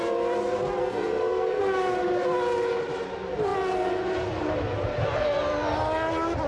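1994 Formula One car engines running at high revs on track. The engine note slides down in pitch and jumps back up a few times, as the cars go through gear changes and corners.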